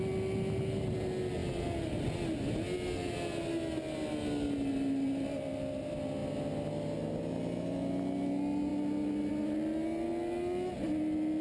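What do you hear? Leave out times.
Yamaha FZR400RR's 400 cc inline-four racing engine held at high revs, heard from the bike itself. Its pitch dips and climbs again several times through the stretch, with wind rush underneath.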